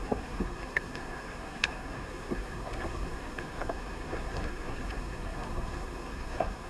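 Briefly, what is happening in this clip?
Underwater ambience.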